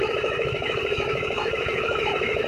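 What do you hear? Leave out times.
Winnowing blower fan running steadily with a fast, even rattling hum as paddy is poured in front of it to blow off the chaff.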